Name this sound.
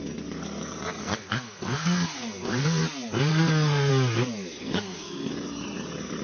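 chainsaw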